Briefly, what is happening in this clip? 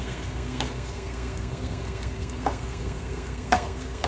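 Shrimp, zucchini and tomatoes sizzling gently in butter and a little pasta water in a nonstick pan, stirred with a plastic slotted spatula. Several short knocks of the spatula against the pan.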